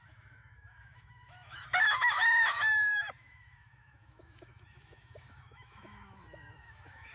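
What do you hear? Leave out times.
Roosters crowing, about five crows spread out.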